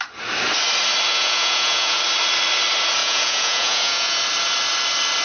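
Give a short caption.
Handheld hair dryer.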